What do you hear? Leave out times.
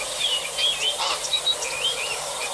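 Small birds chirping in short, high calls throughout, over a steady hiss and a faint continuous hum.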